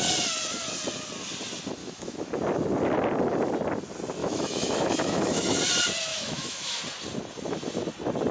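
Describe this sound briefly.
Walkera Furious 215 racing quadcopter's brushless motors and three-blade propellers whining as it lifts off and flies, the pitch rising and falling with the throttle, over stretches of loud rushing noise.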